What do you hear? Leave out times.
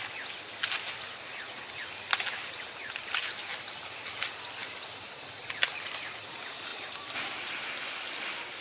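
Dry corn leaves and stalks rustling, with scattered crisp snaps as ears of corn are broken off the plants by hand. Under it runs a steady high-pitched hum.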